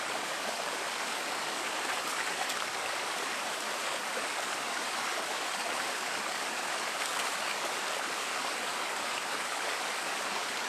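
Small rocky stream flowing steadily over stones, an even, continuous rush of water.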